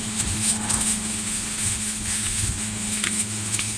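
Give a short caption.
Powered wheelchair moving along a wooden boardwalk.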